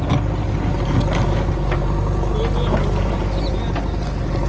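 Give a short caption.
JCB 3DX backhoe loader's diesel engine running steadily under load while the backhoe bucket digs, with scattered knocks and scrapes of the bucket working stony ground.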